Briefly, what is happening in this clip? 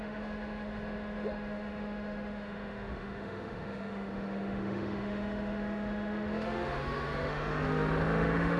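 Yamaha MT-10's crossplane inline-four engine through its stock exhaust, heard while riding.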